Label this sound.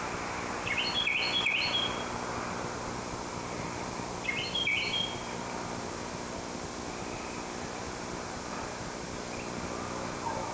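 bird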